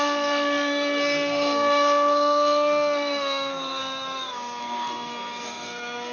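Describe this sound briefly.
Electric motor and propeller of a small RC foam jet flying high overhead.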